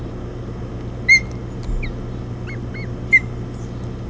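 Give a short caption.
Ospreys at the nest giving short, sharp chirps during a feeding.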